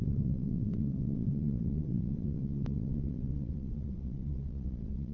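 A deep, low rumble that slowly fades, with two faint clicks in the first half.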